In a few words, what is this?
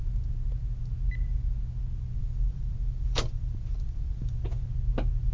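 paper files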